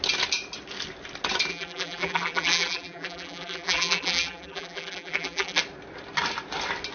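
Live green mussels dropped by the handful into a stainless steel pot, their shells clattering against each other and the metal in irregular clusters, with a wooden spoon pushing them around.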